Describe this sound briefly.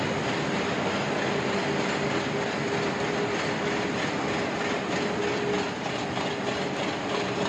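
Poultry slaughter and evisceration line running: overhead shackle conveyors and rotary evisceration machines make a steady, loud mechanical clatter over a constant hum.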